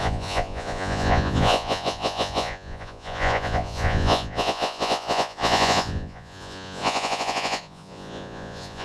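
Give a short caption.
Automatic gunfire, dense and rapid for most of the stretch.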